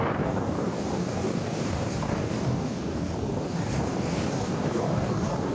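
Wind noise on the microphone over the steady wash of small sea waves breaking on a sandy beach.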